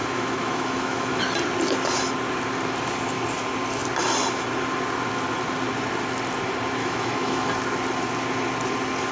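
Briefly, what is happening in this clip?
Wooden spatula stirring and scraping a chicken-and-vegetable filling around a frying pan, with a few light knocks against the pan, over a steady hum.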